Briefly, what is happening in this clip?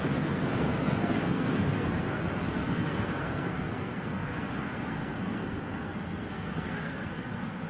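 Airliner's jet engines running loud.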